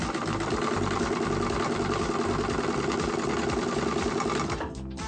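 CIRDAR DH-1 single-thread chainstitch sewing machine, driven by a servo motor, running a seam at a steady, fast, even stitch rate. It stops about four and a half seconds in.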